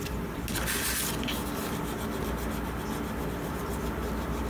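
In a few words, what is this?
paper rubbing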